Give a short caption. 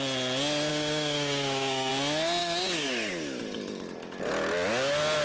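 Husqvarna Rancher 455 two-stroke chainsaw cutting through a log at full throttle, its pitch sagging and recovering as the chain bites.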